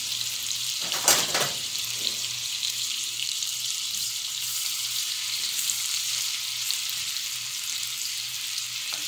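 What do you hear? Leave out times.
Sliced onion sizzling in hot bacon fat in a small cast-iron skillet, a steady high hiss, stirred with a metal spatula.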